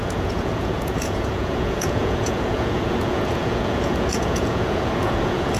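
A steady rushing noise, with a few faint, sharp clicks of steel crucible tongs on the emptied crucible as it is held upside down after pouring molten aluminium.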